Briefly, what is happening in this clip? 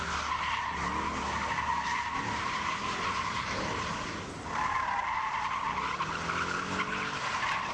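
Ford Mustang GT with a 5.0 V8 drifting: the rear tyres squeal in long spells that break off and start again several times, over the engine revving up and down.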